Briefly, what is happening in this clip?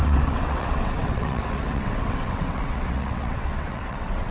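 An electric commuter train's running noise fading as it pulls away.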